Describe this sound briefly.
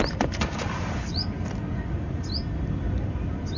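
Hands slapping and patting wet sand-and-cement mix in a plastic tub.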